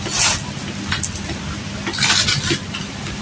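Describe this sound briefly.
Close-miked chewing with scattered soft mouth clicks and wet smacks at an irregular pace, over a faint steady low hum.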